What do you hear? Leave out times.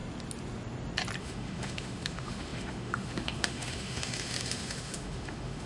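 Sucking and slurping frozen ice slush from a plastic squeeze pouch held to the mouth, with irregular small clicks, squishes and crinkles of the pouch.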